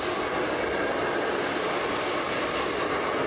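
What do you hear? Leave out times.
Handheld hair dryer blowing steadily at close range.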